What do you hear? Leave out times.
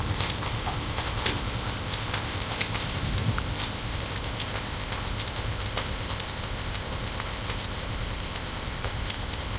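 Rain falling on wet stone paving and shallow puddles: a steady hiss with many sharp drop splashes scattered through it.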